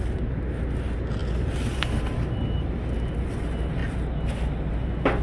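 Steady low outdoor rumble with wind on the microphone. Faint high beeps repeat evenly through the middle, and there are two sharp clicks, about one and a half and four and a half seconds in.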